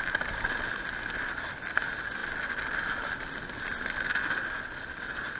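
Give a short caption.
Mountain bike running down a dry dirt singletrack.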